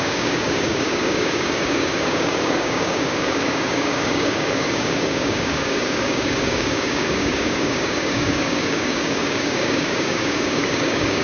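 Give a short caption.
Rollover car wash drying blowers blasting air over a car: a loud, steady rush of air that holds an even level throughout.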